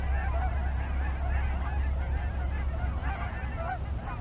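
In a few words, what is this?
goose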